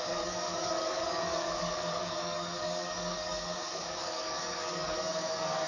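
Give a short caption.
JDRC JD-20S toy quadcopter hovering, its four small electric motors and propellers giving a steady whirring whine made of several tones over a bright hiss.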